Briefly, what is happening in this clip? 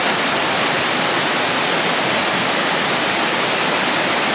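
Steady rushing of a mountain waterfall, an even wash of water noise.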